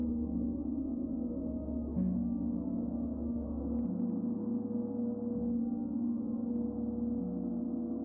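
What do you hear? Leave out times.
A large Tibetan gong, model 90ST-II, played continuously with a soft round-headed mallet. Its steady, loud, full ringing layers low humming tones and overtones, with no gaps and no single stroke standing out.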